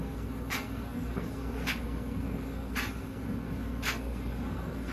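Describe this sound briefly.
Banvil/Envirofan Silver Line industrial ceiling fan coasting down after power-off.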